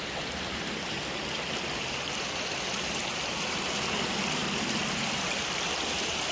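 Shallow, rocky river running over stones: a steady rushing of water, growing a little louder near the end.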